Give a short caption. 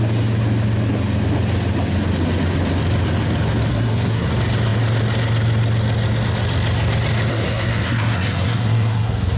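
Two Norfolk Southern diesel-electric locomotives, mid-train distributed power units, passing close below with their engines running in a steady low drone over the running noise of the freight train.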